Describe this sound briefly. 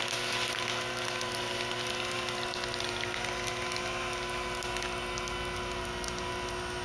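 Malcom Uniplan E hot-wedge welder running as it welds a hem in polyethylene billboard material.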